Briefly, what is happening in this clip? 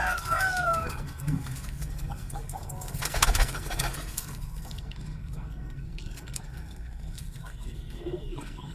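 Domestic pigeons cooing, with higher bird calls now and then over a low steady hum. A few brief, louder rustles break in.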